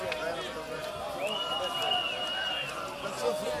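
Several voices calling and shouting over one another on an open football pitch, with one long, steady referee's whistle blast of about a second and a half near the middle.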